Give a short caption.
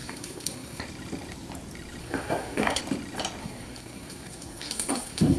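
A Bengal cat and a small Chihuahua scuffling in play on a vinyl floor and a cushioned dog bed.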